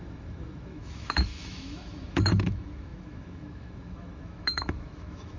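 Brown glass bottles clinking against each other as they are lifted and moved in a cardboard box. There are three separate clinks: one about one and a half seconds in, a quick rattle of several knocks about two and a half seconds in (the loudest), and a double clink near five seconds.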